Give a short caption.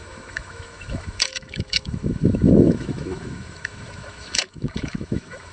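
Shallow seawater sloshing and splashing as someone wades through it.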